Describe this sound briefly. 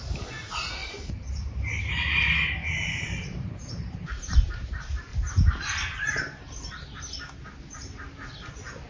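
Domestic chickens clucking.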